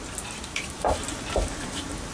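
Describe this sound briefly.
Spatula stirring chicken pieces through a thick yogurt and coconut-milk sauce in a slow cooker's stoneware crock: soft, wet stirring with a few scattered clicks and knocks against the crock.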